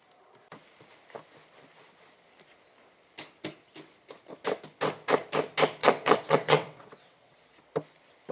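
Hands kneading and patting gulab jamun dough on a metal tray: scattered soft taps, then a quick run of slaps, about five a second, in the middle that dies away.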